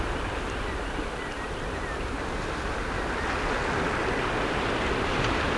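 Ocean surf breaking and washing up the shore: a steady rushing noise with a low rumble underneath.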